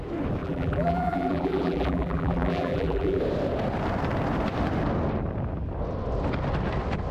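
Rushing wind in skydiving freefall, buffeting the camera's microphone as a heavy, steady low roar. A brief high tone rises out of it about a second in.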